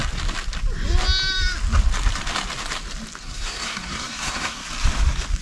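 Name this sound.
sheep flock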